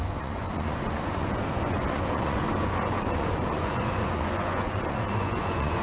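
Car at speed on a race track heard from an exterior-mounted camera: a steady rush of wind and tyre noise with a low rumble underneath and no clear engine note.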